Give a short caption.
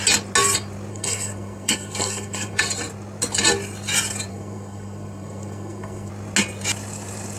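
A metal spoon stirring tomato sauce in a stainless steel saucepan. It gives a few single clinks against the pot.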